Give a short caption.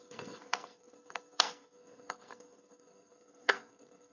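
Irregular sharp plastic clicks and knocks from a Canon EOS 650D camera body and its flip-out LCD screen being handled and turned over.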